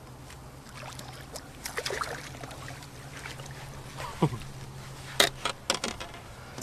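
A hooked spotted bass splashing at the surface as it is scooped into a landing net beside the boat, with splashes about one and a half seconds in and a cluster of sharp knocks and splashes, the loudest sounds, about five to five and a half seconds in, over a steady low hum.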